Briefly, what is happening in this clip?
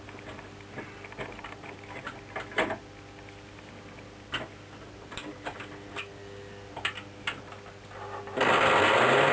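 Lionel Burro crane's small electric motor and gearing whirring in three bursts.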